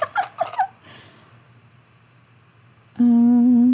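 A woman's voice humming: a few short gliding hums in the first second, a quiet pause, then a single steady held hummed note starting about three seconds in.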